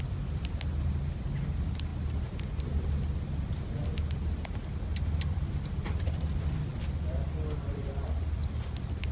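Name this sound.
songbird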